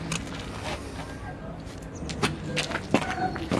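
A series of scattered sharp clicks and taps, as a glass marble is thrown and lands and skips on bare concrete. Faint voices sound in the background.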